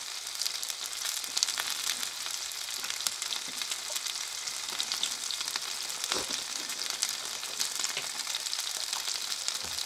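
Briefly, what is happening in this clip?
Chicken skewers sizzling as they cook.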